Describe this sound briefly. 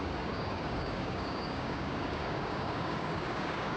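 Steady city road traffic, with cars and buses passing through a busy intersection.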